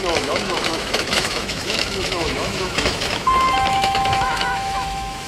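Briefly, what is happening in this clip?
Ski edges scraping and carving on hard-packed snow as a giant slalom racer turns through the gates.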